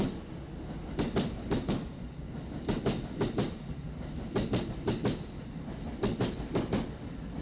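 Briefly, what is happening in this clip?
JR East E217-series electric train pulling away and gathering speed.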